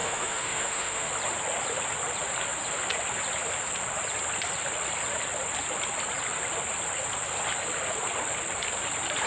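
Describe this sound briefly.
Steady rush of flowing river water under a constant high-pitched insect drone, with a few faint ticks.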